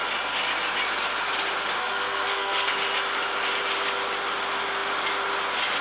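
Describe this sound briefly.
Talgo train rolling across pointwork, its wheels clicking over the rail joints and crossings in a steady clickety-clack, under a constant hiss.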